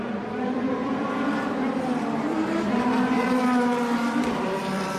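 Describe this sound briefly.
IndyCar race cars with 2.2-litre twin-turbocharged V6 engines passing the grandstand at speed.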